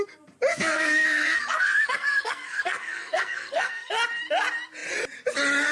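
A person laughing hard: a loud, rapid run of laughs, about three a second, starting about half a second in.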